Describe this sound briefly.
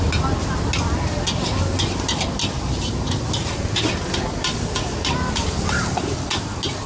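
Metal wok ladle clanking and scraping against a large steel wok as fried rice is stir-fried, the rice sizzling.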